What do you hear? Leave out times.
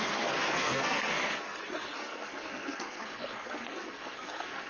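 Water of a small river running steadily over its bed, a dense even rush.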